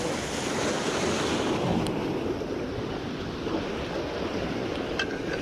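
Surf washing against the jetty rocks, with wind buffeting the microphone; a sharp click about two seconds in.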